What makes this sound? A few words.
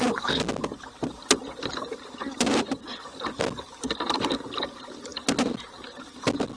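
kayak paddle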